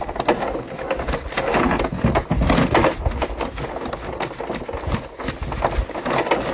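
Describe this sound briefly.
A dog eating from a plastic bowl: a steady run of irregular small clicks and knocks as it chews and noses around the bowl.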